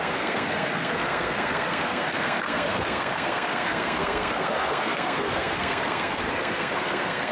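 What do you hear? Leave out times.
Mountain village river rushing steadily over rocks.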